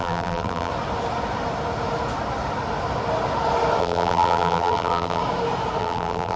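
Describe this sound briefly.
Inside a Kawasaki–CRRC CT251 metro car on the move in a tunnel: steady rumble of wheels on rail under a traction-motor whine.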